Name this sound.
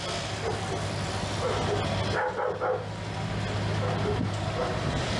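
dog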